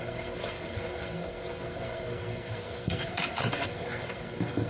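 Low steady background hum, then a quick cluster of light clicks and taps about three seconds in and two softer ones near the end, as crochet tools are put down and picked up on a tabletop.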